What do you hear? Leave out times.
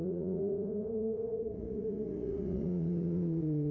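Kawasaki ZX-25R's 249 cc inline-four engine through an aftermarket DX Generation Pro Race exhaust.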